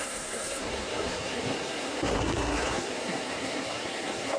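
Shallow river water running steadily over rocks. About two seconds in there is a brief, louder burst of noise lasting under a second.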